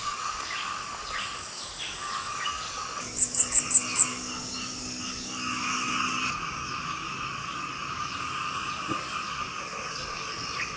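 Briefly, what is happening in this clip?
Tropical night chorus of insects and frogs: a steady, many-layered high trilling and chirring that changes abruptly a few times.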